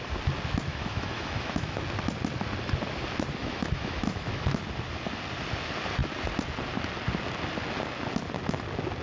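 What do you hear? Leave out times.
Aerial fireworks display.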